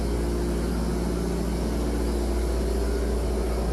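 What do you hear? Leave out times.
John Deere 4039T four-cylinder turbo diesel driving a 50 kW Kohler generator, running steadily under electrical load.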